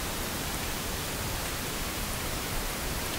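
Steady hiss of a microphone's background noise, with a faint click about two and a half seconds in.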